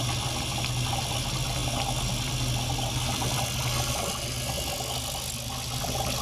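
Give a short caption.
Water churning in a small ultrasonic cleaner tank as a small pump circulates water and air through tubes into it, stirring up microbubbles.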